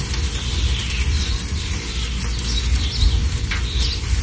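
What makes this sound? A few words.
sizzling meat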